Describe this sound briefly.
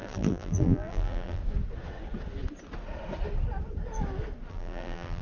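Hiker's footsteps on bare sandstone, with indistinct voices of other hikers in the background.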